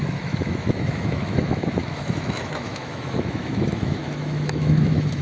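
Suzuki Vitara 4x4's engine running under load as it crawls slowly over a rutted dirt trail. The engine note steadies and grows louder about four and a half seconds in, as the vehicle passes close by.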